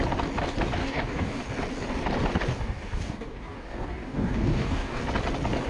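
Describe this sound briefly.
Mountain bike descending a dirt singletrack: tyres rolling over dirt and stones and the bike rattling over the bumps, with wind rushing over the microphone.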